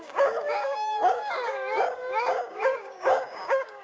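A pack of sled dogs howling, yipping and barking all at once in many overlapping voices: the clamour of a team being harnessed for a run.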